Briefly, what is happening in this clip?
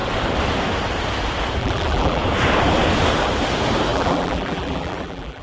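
Sea waves breaking and washing over a pebble shore, with wind.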